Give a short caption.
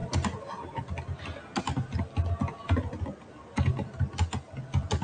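Typing on a computer keyboard: quick runs of keystroke clicks with short pauses between words.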